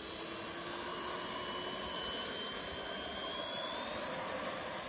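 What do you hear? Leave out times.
Twin electric ducted fans of a Freewing F-14 Tomcat RC jet whining as they are throttled up for the takeoff roll.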